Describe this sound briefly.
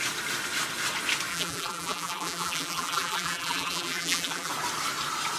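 Water spraying from a hand-held hose nozzle as a wet Maltese is rinsed in a bathtub: a steady hiss of spray with scattered small splashes and drips.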